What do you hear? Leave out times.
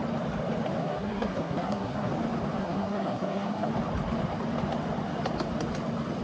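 Ride-on miniature railway train running along its track: a steady rumble and hum of the wheels and drive, with scattered clicks from the rails.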